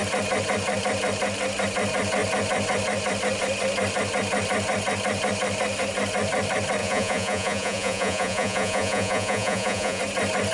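Chinese mini lathe running at about 300 RPM while a 3-inch HSS slitting saw cuts a slot into a bar as the cross slide is wound in slowly: a steady machine running sound with a regular pulse about five or six times a second.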